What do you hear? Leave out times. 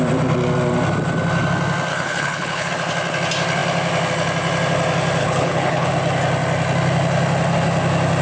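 Volvo pulling truck's diesel engine running steadily at low revs while the truck moves slowly.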